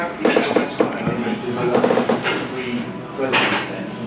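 Indistinct voices with clinks of tableware.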